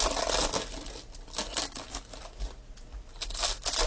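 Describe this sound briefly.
Foil wrappers of Panini Prizm football card packs being torn open and crinkled.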